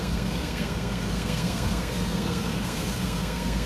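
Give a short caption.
Chopped onions frying in oil in a stainless steel pot: a steady sizzle.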